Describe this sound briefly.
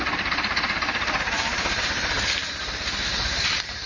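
Tractor engine running hard with a fast, even beat while the tractor works in deep mud.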